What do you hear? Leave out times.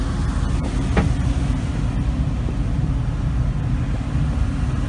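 Steady low rumble of a passenger steamship underway, heard from its open deck, mixed with wind buffeting the microphone.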